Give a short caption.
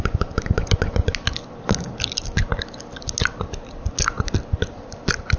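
Wet mouth sounds right up against a microphone.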